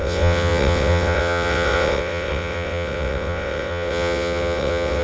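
Racing kart engine running at low, fairly steady revs as the kart rolls slowly along, its note dipping a little in the middle and picking up again, over a heavy low rumble.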